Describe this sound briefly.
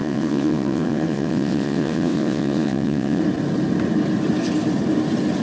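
Homemade gas burner running loudly and steadily: a continuous rushing noise with a low held hum.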